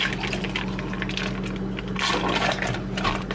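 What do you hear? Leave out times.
Foil wrapper of a cream cheese block crinkling and rustling as it is peeled open by hand.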